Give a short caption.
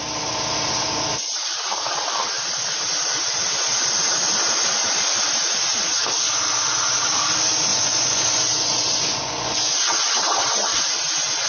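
Hypertherm plasma torch on a Torchmate CNC table cutting quarter-inch mild steel with 45 amp shielded consumables: a loud, steady hiss.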